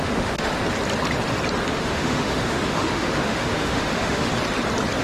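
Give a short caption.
Shallow mountain stream rippling over stones close by: a steady, dense rushing of water.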